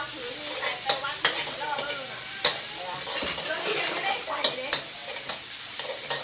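Metal spatula stirring and scraping food in a steel wok over a gas burner, with a steady sizzle of frying and sharp clanks of the spatula striking the pan every second or so, the loudest near the end.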